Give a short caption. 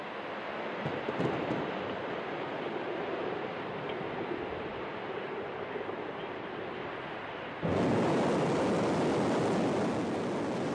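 Soyuz rocket engines firing at launch.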